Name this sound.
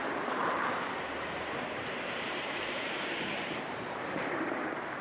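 wind and traffic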